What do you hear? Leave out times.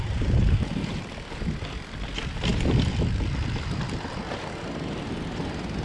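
Wind buffeting the microphone as an e-mountain bike rolls down a dirt singletrack, with tyre rumble and scattered knocks and rattles from the bike over bumps.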